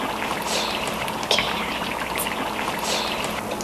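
Steady low hiss with a few faint clicks and soft rustles as snack pieces are picked up from a plate.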